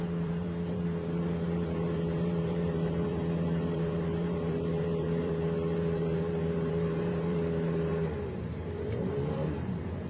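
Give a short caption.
Boat engine running steadily under way.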